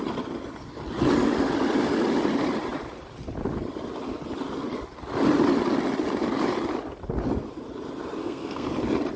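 Edges carving and sliding on groomed snow during a downhill run, a rushing scrape that swells with each turn, loudest twice, with wind buffeting the microphone.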